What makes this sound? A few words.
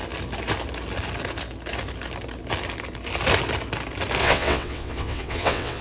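plastic bag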